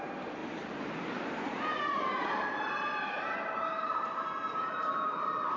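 Spectators' voices raised in long, drawn-out, high-pitched shouts, several overlapping, starting about one and a half seconds in and held to the end.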